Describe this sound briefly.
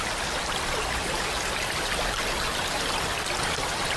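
Running water trickling and splashing steadily, with many small drips.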